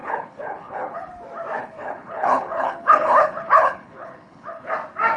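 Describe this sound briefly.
Several dogs barking in the distance, in irregular flurries of short barks.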